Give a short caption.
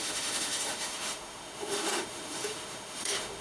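Paper towel rubbing over a stainless steel plate, wiping off leftover soldering flux.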